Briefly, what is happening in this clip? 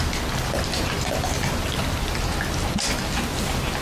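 German Shepherd mix dog eating raw shrimp off a wooden board: faint, scattered chewing and licking, with short wet clicks and smacks.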